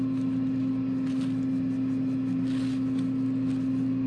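A steady low electrical hum from a running kitchen appliance, with the soft shaking of a pepper shaker twice over it, about a second and a half and two and a half seconds in, as pepper is sprinkled on a quail.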